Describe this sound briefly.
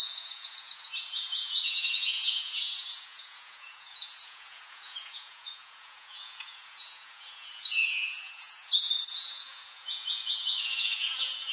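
Birds singing.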